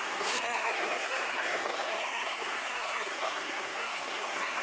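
River water running with a steady rushing hiss.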